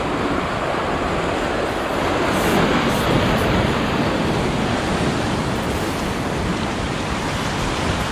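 Ocean surf breaking and washing over the rocky shoreline, swelling louder a few seconds in.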